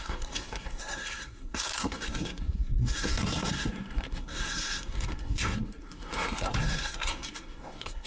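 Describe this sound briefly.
Goats bleating over and over, each call a wavering, quavering cry. A few sharp knocks and cracks from a dry wooden branch being worked and broken come through between the calls.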